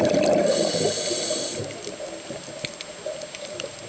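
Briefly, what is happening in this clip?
Scuba diver breathing through a regulator underwater, heard through the camera housing.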